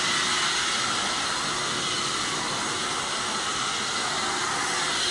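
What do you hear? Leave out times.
Carpet-cleaning extraction wand and vacuum hose drawing air and water out of the carpet: a steady rushing hiss.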